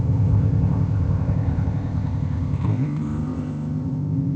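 Loud vehicle engine running steadily, then revving up about three seconds in and holding at the higher pitch as it slowly fades.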